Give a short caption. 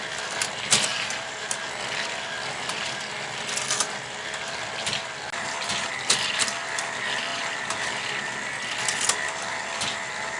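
All-K'NEX automated parts feeder running off one electric motor: plastic gears, crank and linkages turning with a steady mechanical whir and irregular plastic clicks and clacks.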